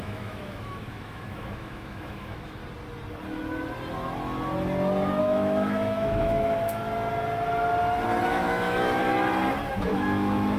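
Track car's engine heard from inside the cabin, revs falling for a few seconds, then climbing steadily under hard acceleration. A brief dip about nine and a half seconds in, after which the revs climb again, fits a gear change.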